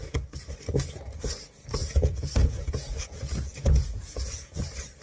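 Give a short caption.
Bread dough being shaped by hand on a kitchen worktop: a quick run of dull thumps as the dough balls are worked against the counter.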